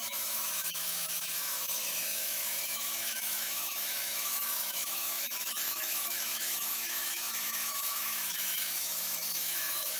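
Pressure washer running: the water jet hisses steadily against a painted canvas, over a steady hum from the machine.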